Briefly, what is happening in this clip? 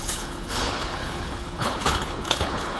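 Metal casing and frame parts of a cut-open LCD screen scraping and clattering as they are pulled apart by hand, with several sharp knocks, one with a brief metallic ring. A faint steady hum runs underneath.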